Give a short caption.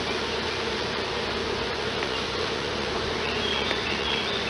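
Honey bees buzzing steadily around an open hive, a colony disturbed by the inspection.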